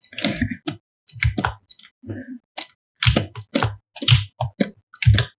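Irregular clicking and tapping of computer input devices at a desk: a dozen or so sharp clicks in uneven clusters, some with a dull knock under them.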